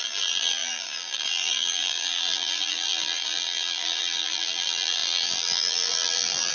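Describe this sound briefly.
Electric angle grinder running with no load, its motor whine gliding in pitch as a dimmer speed controller on its supply is turned.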